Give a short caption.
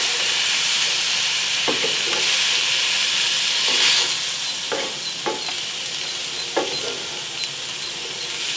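Cubed pork neck searing in a hot cast-iron skillet, a steady sizzle, as the paprika powder dusted over it toasts in the fat.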